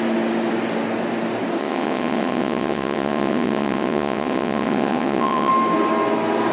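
Osaka Metro Sakaisuji Line subway train at the station platform: a steady rumble with a constant low hum. Near the end a few steady whining tones at different pitches come in.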